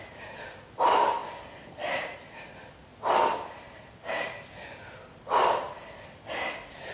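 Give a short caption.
A woman's sharp, forceful breaths in a steady rhythm during repeated kettlebell snatches, timed with each rep.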